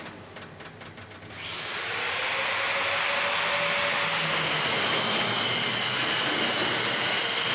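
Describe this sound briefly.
A power tool worked inside a steam locomotive's smokebox.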